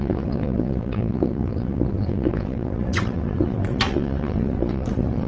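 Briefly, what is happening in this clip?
Lettuce leaves crackling and snapping in the hands as a lettuce wrap is pressed together and rearranged.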